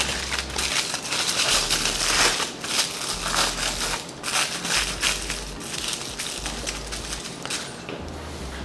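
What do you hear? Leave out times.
Aluminium hair foil crinkling and rustling as sheets are handled and folded during foil highlighting.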